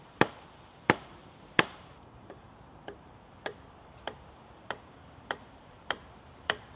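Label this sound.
axe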